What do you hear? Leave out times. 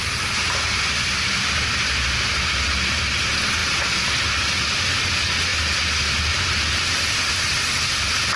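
Yamaha XT1200Z Super Ténéré's parallel-twin engine running steadily at riding speed under a loud, steady hiss of tyres on a wet road and dripping water.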